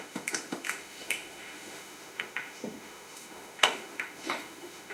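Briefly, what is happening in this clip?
Three-cushion billiard shot: the cue tip striking the ball and the balls clicking against each other and thudding off the cushions, as a run of sharp clicks.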